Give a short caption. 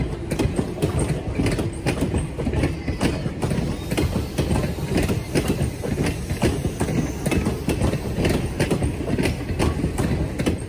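Passenger train coaches rolling past close by, a steady rumble with the wheels clicking and clacking over rail joints.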